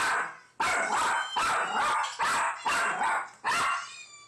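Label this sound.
dog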